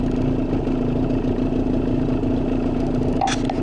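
Boat's outboard motor running steadily at trolling speed, a constant engine hum. Two short sharp knocks sound close together near the end.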